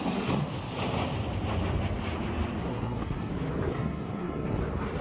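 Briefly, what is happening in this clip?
Jet noise of Blue Angels F/A-18 Super Hornets flying past.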